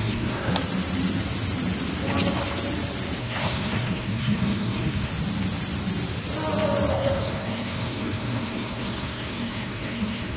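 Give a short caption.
Steady high-pitched chorus of insects, typical of crickets, trilling without a break.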